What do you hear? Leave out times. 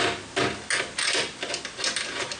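Irregular light clicks and taps of small metal parts, about a dozen, as a CPU cooler's mounting arm and its loose screws are fitted and screwed onto the motherboard.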